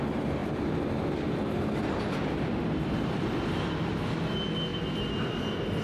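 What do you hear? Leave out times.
Metro train pulling into an underground station and braking to a stop at the platform. A steady rumble carries through.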